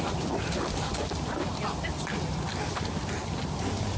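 A police dog moving about on pavement, heard faintly as scattered light clicks over a steady low rumble.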